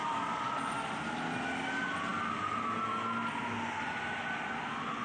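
A fire engine's siren wailing in slow rising and falling sweeps, with a second wail overlapping and crossing it.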